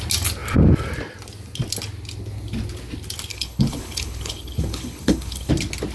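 Footsteps climbing a carpeted staircase: dull thuds about once a second, the heaviest about half a second in, with faint clicks and rustle from the handheld phone.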